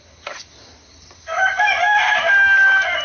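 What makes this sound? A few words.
rooster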